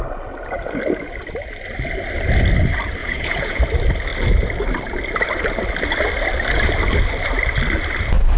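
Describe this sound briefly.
Muffled underwater sound from a camera held under the sea: water sloshing and moving, with irregular low thuds and knocks and a faint steady high hum.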